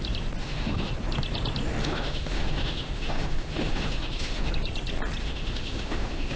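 Small songbirds calling: runs of quick, high chips and trills repeated again and again, with a few soft low thumps.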